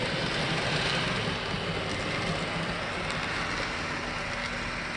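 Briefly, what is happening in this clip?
Märklin Z scale GP38-2 model diesel locomotive running steadily around the track: the small electric motor runs with a low hum under the rattle of its wheels on the rails.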